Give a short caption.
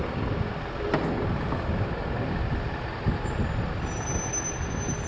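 City street traffic: a continuous rumble of passing cars and heavy vehicles such as trucks and buses, their engines running.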